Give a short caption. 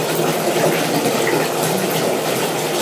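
Bathwater splashing and sloshing as a small mini dachshund puppy, held up by hands, paddles its legs in a full tub: an irregular patter of small splashes over a steady wash of water.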